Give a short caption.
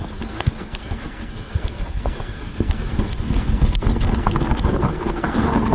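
Specialized Enduro mountain bike descending a dirt trail.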